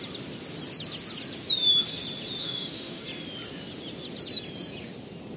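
Nature ambience of birds and insects: a rapid, high-pitched chirping keeps up throughout, while a bird gives a short whistle that slides downward, repeated several times.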